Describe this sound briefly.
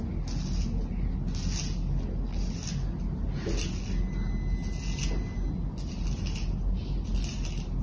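A wooden pencil being turned in a small handheld sharpener.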